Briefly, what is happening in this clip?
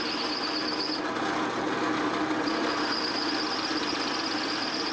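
Drill press running as a small carbide bit pilot-drills a hole in a cast iron valve body casting.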